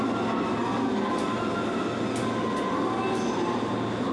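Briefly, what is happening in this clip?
An electric train standing at the platform, its on-board equipment humming steadily with a regular low throb.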